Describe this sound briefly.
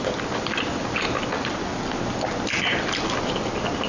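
Close-up mouth sounds of a person eating a green-lipped mussel from a Cajun seafood boil.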